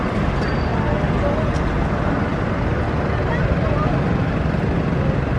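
A steady rushing noise that holds an even level throughout.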